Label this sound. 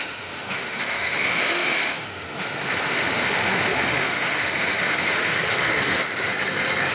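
engine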